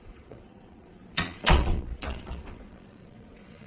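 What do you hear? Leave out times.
Closet doors being shut.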